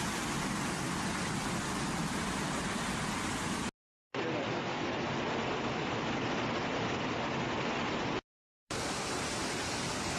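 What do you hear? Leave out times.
Flash-flood water rushing through streets as a steady noise, heard in several clips joined by four brief silent cuts.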